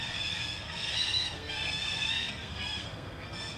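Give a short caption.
Monkeys calling.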